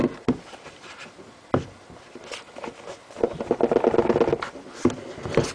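Hands working the tight-fitting cardboard lid of an iPad box off its base: scattered light knocks and scrapes, with a stuttering rub of cardboard sliding on cardboard lasting about a second, starting about three and a half seconds in.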